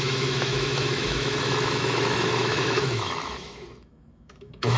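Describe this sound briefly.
Countertop blender motor grinding dry sunflower seeds into a coarse meal.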